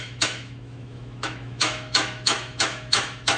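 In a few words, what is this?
hammer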